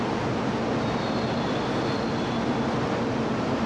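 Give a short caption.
Steady noise of a Kyushu Shinkansen train approaching a station platform from a distance, together with a low steady hum.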